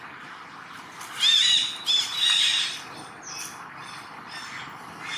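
Two quick runs of short, high-pitched calls, each note rising and falling, about one and a half seconds in, over a faint background hiss.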